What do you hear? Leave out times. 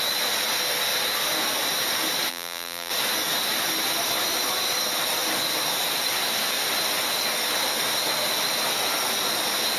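Running noise of a billet continuous casting machine in operation: a loud, steady rushing hiss with a few steady high tones running through it.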